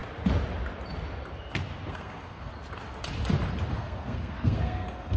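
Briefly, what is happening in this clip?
Table tennis rally: the plastic ball clicking sharply off bats and the table a few times, with heavier thuds of players' shoes landing on the wooden sports-hall floor.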